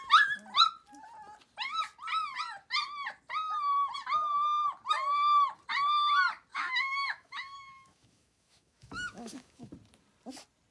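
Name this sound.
puppy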